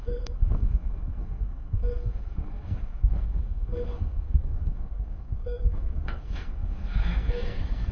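Hospital patient monitor beeping a short, evenly spaced tone about every two seconds, over a steady deep low rumble.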